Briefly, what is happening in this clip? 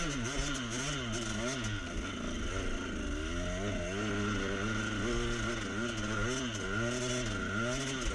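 KTM 200 EXC two-stroke single-cylinder dirt bike engine revving up and down hard under load on a steep climb.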